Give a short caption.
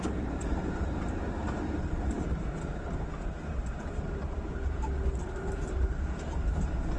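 Land Rover Defender Td5's 2.5-litre five-cylinder turbodiesel engine running as the vehicle drives over a rough dirt track, a steady low drone with light clicks and rattles over the bumps, heard from inside the cabin.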